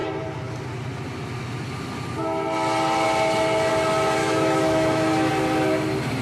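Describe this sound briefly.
Diesel locomotives of a loaded rock train sounding a multi-note air horn in the long, long, short, long pattern for a grade crossing. Under the horn, the low rumble of the engines grows louder as the train draws near.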